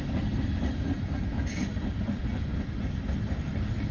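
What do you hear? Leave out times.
CSX freight train's cars rolling past in a steady, heavy rumble, with a few sharp wheel clicks along the way.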